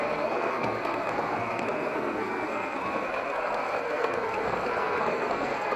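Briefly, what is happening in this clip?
OO gauge model train running on its track: a steady mechanical rattle of the wheels on the rails and the locomotive's motor.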